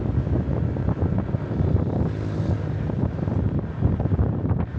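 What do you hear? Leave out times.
Road and traffic noise heard from a motorcycle riding through city streets: a continuous engine and tyre rumble with cars and other vehicles around.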